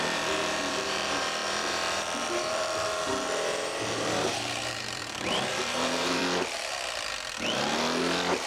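Electric carving knife running steadily as it slices through smoked brisket into the fatty section.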